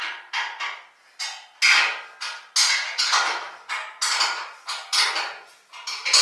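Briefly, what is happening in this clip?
Wrench turning the M8 bolts that fasten the metal band saw to its stand.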